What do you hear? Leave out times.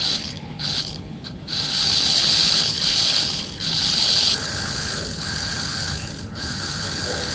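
Small electric motors and gears of a miniature model tractor and belt-driven toy chaff cutter whirring with a gear rattle.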